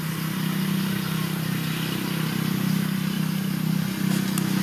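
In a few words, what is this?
vehicle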